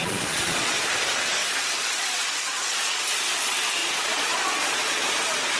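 Large metal wire shopping trolley rattling steadily as it is pushed and its wheels roll over concrete.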